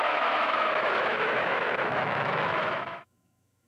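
A man's loud, raspy yell imitating an animal call, held for about three seconds and cutting off suddenly.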